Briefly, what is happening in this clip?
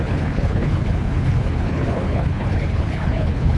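Steady, loud low rumble of a tour boat under way near the falls, with passengers' indistinct chatter over it.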